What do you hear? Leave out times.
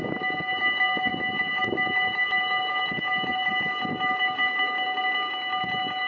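Dutch AHOB level-crossing warning bells ringing in a fast, continuous peal, the signal that a train is approaching and the half barriers are coming down.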